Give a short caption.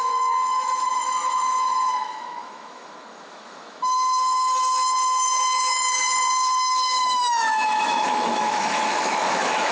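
WAP-5 electric locomotive's whistle horn sounding two long, high-pitched blasts as the Gatimaan Express approaches.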